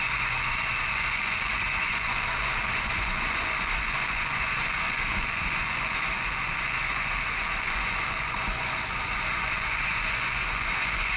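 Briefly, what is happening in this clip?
Cruiser motorcycle running steadily along a road, its engine a low hum under loud rushing wind noise.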